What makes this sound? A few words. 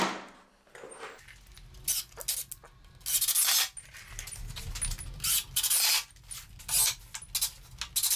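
impact driver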